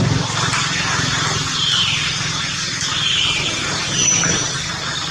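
Outdoor background hiss with a few short high chirping calls, two falling chirps and a brief thin whistle, the whistle the loudest. A low hum ends in the first half second.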